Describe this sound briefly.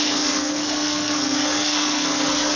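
A 60,000 psi abrasive waterjet, water mixed with sand, cutting 1/16-inch sheet metal: a steady, loud hiss from the cutting jet over a steady hum.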